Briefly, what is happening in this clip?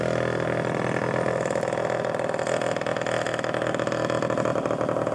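Classic motorcycle engines running hard on a race circuit.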